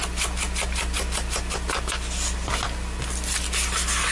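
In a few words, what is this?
ink dauber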